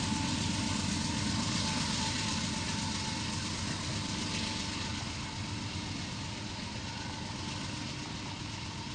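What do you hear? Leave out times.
Canadian Pacific GE AC4400CW distributed power locomotive at the rear of a train of covered hopper cars, its diesel engine running as it passes and moves away.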